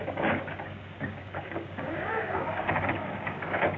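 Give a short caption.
Old open touring car being hand-cranked because its battery is flat: a run of irregular knocks and rattles from the crank and engine.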